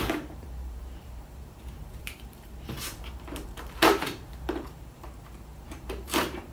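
Scissors cutting the tape on a small cardboard box, with the cardboard scraping and rustling as it is handled: a handful of short, separate clicks and scrapes, the loudest about three and a half seconds in.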